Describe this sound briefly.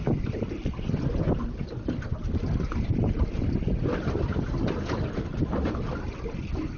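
Wind buffeting the microphone in gusts, with water lapping and slapping against the hull of a small boat drifting on choppy water.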